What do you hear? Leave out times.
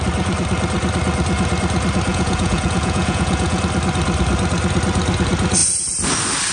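The petrol engine of a portable air compressor, a Robin engine, runs with a steady beat.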